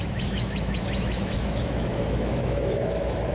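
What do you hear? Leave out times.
Outdoor ambience of small birds chirping.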